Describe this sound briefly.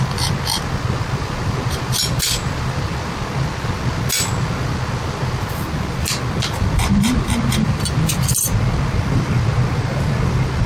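Light metallic clicks and taps of steel marking tools, a pair of dividers and a scriber, being set against and drawn over a machined steel hub on a steel marking plate, coming singly and in short runs.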